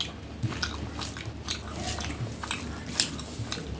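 Close-miked eating of rice and curry: faint, irregular wet clicks and smacks of chewing, a few a second.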